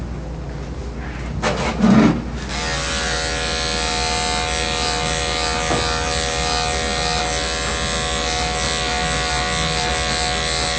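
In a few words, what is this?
dog clippers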